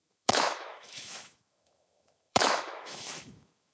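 Two shots from a Ruger Mark IV 22/45 Lite pistol firing Aguila subsonic .22LR, about two seconds apart. Each is a sharp crack that trails off over about a second with a second, fainter swell.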